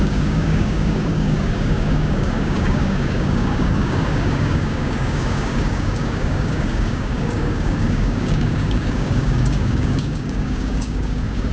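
Steady rain over the low, continuous hum of city traffic, with scattered sharp drop taps.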